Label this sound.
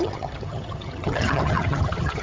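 sea waves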